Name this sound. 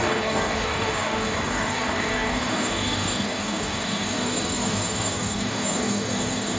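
factory machinery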